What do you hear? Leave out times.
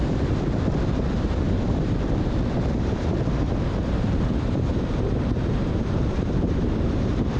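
Steady low wind and road noise from a car driving on a wet road in heavy rain, with wind buffeting the microphone.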